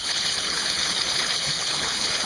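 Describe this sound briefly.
Steady rush of a mountain stream and small waterfalls in a narrow canyon.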